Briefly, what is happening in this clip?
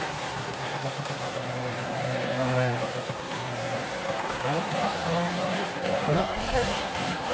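A car engine revving hard as the car drives round the vertical wooden wall of a well-of-death pit, its pitch swinging up and down, with other engines running beneath it.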